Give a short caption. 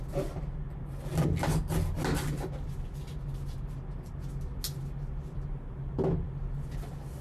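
Gloved hands handling a cardboard trading-card box as its lid comes off and the inner box is lifted out: scattered soft knocks, taps and rubbing, over a steady low hum.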